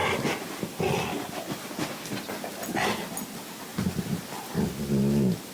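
Two dogs scuffling over a fabric rope toy, with one short, low dog growl about four and a half seconds in and a few sharp clicks near the end.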